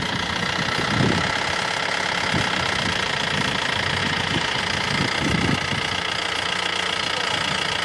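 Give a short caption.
A vehicle engine idling steadily.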